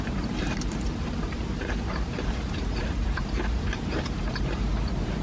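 A person chewing and biting fried street-corn ribs, a run of small irregular mouth clicks and crunches over a low steady hum.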